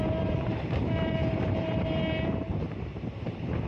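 Train horn sounding in two blasts over the steady running rumble of a passenger train on the rails. The first blast ends just under a second in, and the second lasts about a second and a half. The horn warns a level crossing just ahead.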